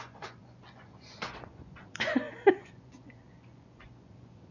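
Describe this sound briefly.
Soft scattered rustles and clicks over a faint steady hum.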